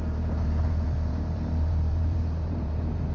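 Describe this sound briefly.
Side-by-side utility vehicle's engine running steadily as it drives over grass and sand, a constant low drone.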